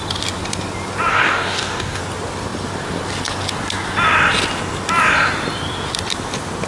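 A crow cawing three times, harsh calls about one and a half, four and a half and five and a half seconds in, with light clicks of a knife working a wooden stick in between.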